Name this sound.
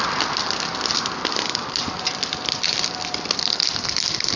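bonfire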